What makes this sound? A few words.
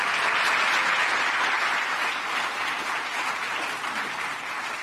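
applause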